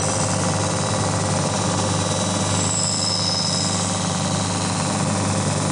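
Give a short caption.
Allrounder skate-sharpening machine grinding a steel ice-skate blade: a steady motor hum under the grinding noise of the wheel on the steel.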